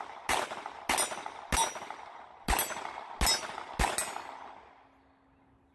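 Seven pistol shots fired at steel plate targets: four shots about two-thirds of a second apart, a pause of about a second, then three more at the same pace, each followed by a short echo.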